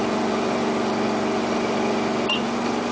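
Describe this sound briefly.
Epoxy die bonder (West Bond 7200CR) running with a steady hum of several tones.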